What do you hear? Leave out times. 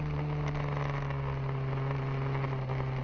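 Honda CBR motorcycle engine running under way with wind noise.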